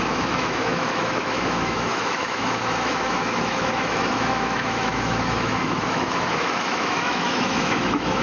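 Samsung wheeled excavator's diesel engine working steadily under hydraulic load as it swings and dumps dirt into a dump truck, with a single sharp knock near the end.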